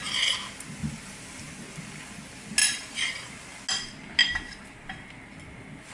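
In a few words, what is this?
spoon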